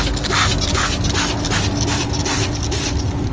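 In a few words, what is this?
spray bottle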